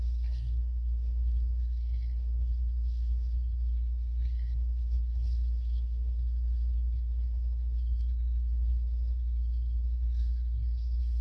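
A steady low hum, with faint taps and rustles of a cardboard shipping box being handled.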